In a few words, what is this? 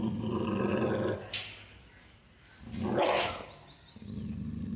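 dog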